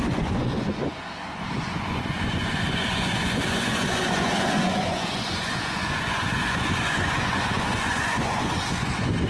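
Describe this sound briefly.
Highway traffic passing: semi trucks and cars going by, a steady tyre and engine noise that swells and falls with each vehicle, with several falling whines as they pass.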